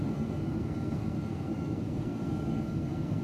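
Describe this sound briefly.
Steady cabin noise inside a Boeing 777-200ER airliner in flight: the low roar of the jet engines and airflow, with a faint steady high whine over it.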